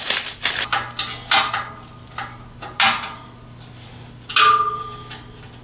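Metal cable management hook and its hardware clinking against a steel server rack frame while being fitted. There are a few sharp clinks about a second and a half apart with lighter ticks between them, and the last clink, near the end, rings on briefly with a clear tone.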